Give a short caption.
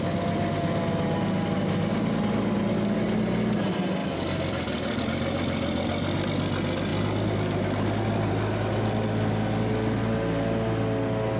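John Deere 9600i self-propelled forage harvester chopping corn, its engine and cutterhead running steadily under load, mixed with the engine of the semi-truck driving alongside to take the chopped silage.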